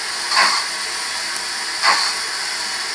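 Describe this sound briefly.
Sound-fitted Dapol model of the 0-4-0 saddle tank steam locomotive Invincible.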